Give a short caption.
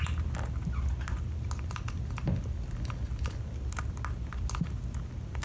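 Senegal parrot cracking and chewing seeds: faint, irregular clicks and crunches from its beak, a few of them louder than the rest.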